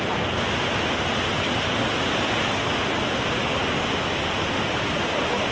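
Fast mountain river rushing over rocks in rapids: a steady, unbroken rush of white water.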